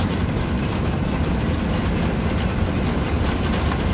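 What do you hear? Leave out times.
Engine and road noise of a moving bus heard from inside the passenger cabin, steady throughout, with frequent rattles and knocks from the bus body.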